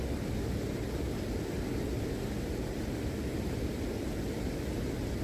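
Steady rush of water from a small waterfall: a continuous, even noise with no separate events.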